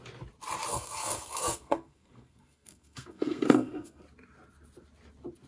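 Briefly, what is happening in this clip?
Handling noise from a wired Strat pickguard as a pickup wire is threaded through a solder hole on the switch board.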